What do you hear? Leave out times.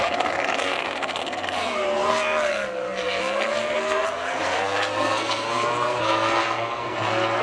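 Yamaha YZR-M1 MotoGP race bikes' crossplane inline-four engines revving up and down at close range, their pitch rising and falling with the throttle.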